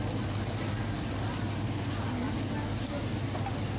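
Busy restaurant ambience: a steady low hum under faint, indistinct chatter of other diners.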